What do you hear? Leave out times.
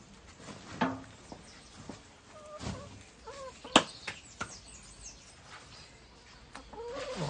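Chickens clucking.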